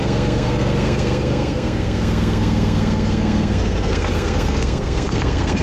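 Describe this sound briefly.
Honda Africa Twin motorcycle's parallel-twin engine running steadily while riding a dirt road, its note stepping in pitch a few times, over a constant wash of wind and road noise.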